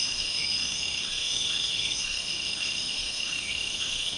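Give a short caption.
Night insect chorus of crickets trilling in short repeated bursts.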